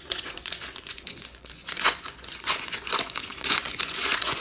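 Foil wrapper of a 2020 Illusions football card pack being crinkled and torn open by hand. It makes a dense, crackling rustle throughout, loudest about two seconds in and again near the end.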